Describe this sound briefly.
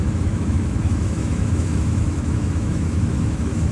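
Steady, loud low engine drone with a hiss over it, unchanging throughout.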